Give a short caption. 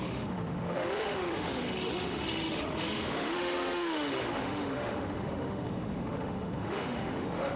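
Several motorcycles riding slowly in a group, engines running with revs rising and falling again and again; the closest is the camera bike, a Suzuki SV650 V-twin with an Ixil exhaust.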